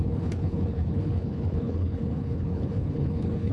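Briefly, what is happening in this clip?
Cabin noise of an Airbus A320-family airliner on approach with flaps extended, heard from a window seat over the wing: a steady, loud rumble of engines and airflow.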